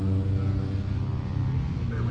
Silverstone Circuit, Towcester, UK - british motorcycle grand prix 2019 ... moto three ... fp1 contd ...
british motorcycle grand prix 2019 ... moto three ... free practice one ...contd ... inside maggotts ... some commentary ... lavalier mics clipped to bag ... background noise ... the disco in the entertainment zone ..?